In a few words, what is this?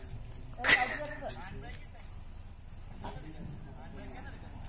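insect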